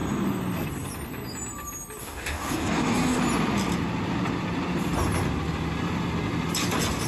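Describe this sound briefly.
Natural-gas-powered Peterbilt automated side-loader garbage truck running steadily.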